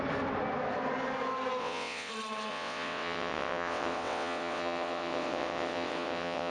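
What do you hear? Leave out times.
GT race car engines running hard and continuously.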